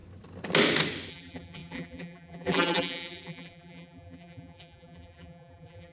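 Impact punch-down tool with a 66 blade snapping twice, about two seconds apart, seating and trimming wires in the clips of a 66 punch-down block. Each is a sharp crack that dies away in under a second, with light clicks of wire handling in between.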